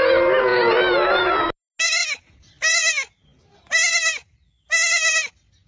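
Wolf howling with wavering pitch, cut off sharply about one and a half seconds in. Then come four short bleating calls from a giant panda, about a second apart, each dropping in pitch at its end.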